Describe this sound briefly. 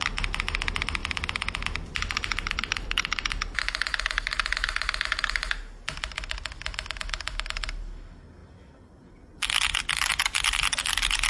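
Fast typing on a Wind Studio Sin65 custom mechanical keyboard with diamond switches. Runs of quick keystrokes are broken by short pauses.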